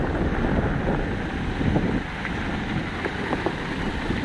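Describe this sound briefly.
Wind rushing and buffeting over the microphone, with a vehicle engine running steadily beneath it.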